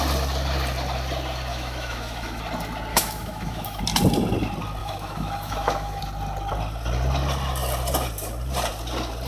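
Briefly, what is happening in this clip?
Kubota L4508 tractor's diesel engine running under load, its pitch rising and falling a few times, while the rear rotary tiller churns soil and chops brush with a constant noisy rush.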